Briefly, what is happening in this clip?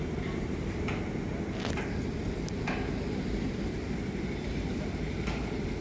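A steady low rumble with about seven short, sharp knocks scattered irregularly over it.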